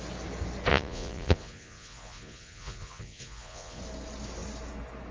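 Water running with a steady hiss, broken by two sharp clicks about a second and a second in.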